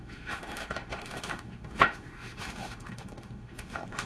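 Pages of a hardcover picture book being turned and handled: a run of paper rustles and flaps, with one sharp tap about two seconds in.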